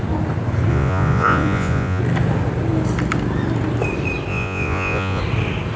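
Cleaver chopping long beans on a round wooden chopping board: a few sharp knocks of the blade on the wood, the loudest about one and a half seconds in and another about two seconds later. A bird chirps in a quick series in the second half, over steady low outdoor background noise.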